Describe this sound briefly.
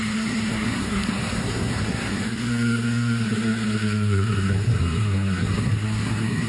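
FPV multirotor drone's electric motors and propellers, picked up by its onboard camera: a loud, steady buzz whose pitch rises and falls as the throttle changes.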